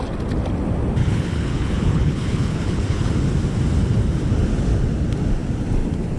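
Wind buffeting the microphone over the steady wash of breaking ocean surf.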